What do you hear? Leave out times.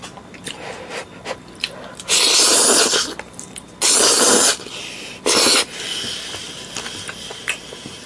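Spaghetti noodles slurped off chopsticks in three loud, hissing slurps.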